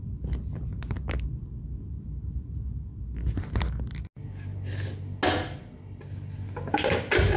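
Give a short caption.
Packaging of a cup of instant noodles being torn open and its foil lid peeled back: a run of crinkling, tearing bursts over a steady low hum.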